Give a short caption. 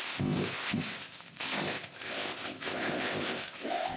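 Plastic bags of frozen food crinkling and rustling as they are rummaged through and pulled about in a freezer, with irregular crunching handling noises.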